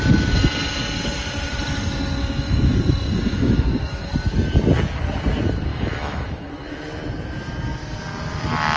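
Align T-Rex 550 electric RC helicopter in flight: a thin, steady motor and rotor whine that swells and rises near the end, over a gusty low rumble of wind on the microphone.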